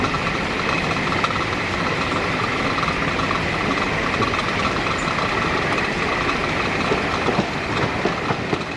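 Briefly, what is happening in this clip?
First-generation diesel multiple unit running, heard from an open window as it rounds a curve.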